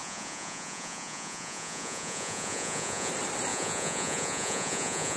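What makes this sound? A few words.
stream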